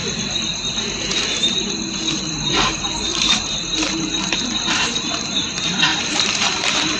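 Plastic 3x3 Rubik's cube being turned by hand: a scatter of short, faint clicks as the layers are twisted, over a steady high-pitched whine in the background.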